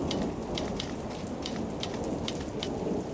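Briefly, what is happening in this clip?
Rain falling on wet pavement with low thunder rumbling underneath.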